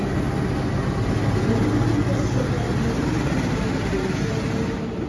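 KAI CC 206 diesel-electric locomotive passing close by, its diesel engine running with a steady, heavy low rumble that eases a little near the end.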